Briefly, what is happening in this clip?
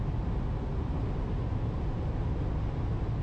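Steady road and wind noise inside the cabin of a Tesla Model 3 Performance driving on the motorway at over 200 km/h: an even, deep rush of tyres and air with no engine sound.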